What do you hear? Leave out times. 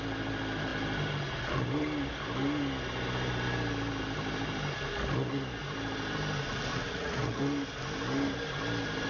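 RotorWay Talon A600 helicopter's flat-four engine and rotor running on the ground, heard from inside the cockpit.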